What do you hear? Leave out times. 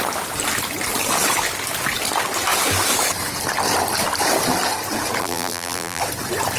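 Water splashing and sloshing as a person swims in a stone-lined well, arms and legs churning the surface, with a continuous patter of small splashes.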